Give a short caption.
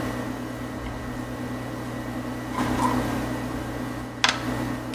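Small steel mill parts being handled.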